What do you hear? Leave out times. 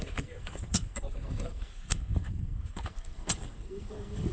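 Crampon-shod boots kicking and crunching into hard snow during a steep climb, a run of irregular sharp crunches and clicks. Wind rumbles on the microphone underneath.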